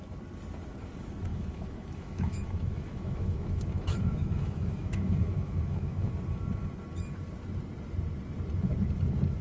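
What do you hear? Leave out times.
Car driving along a street, heard from inside the cabin: a steady low rumble of engine and road noise, with a few faint clicks.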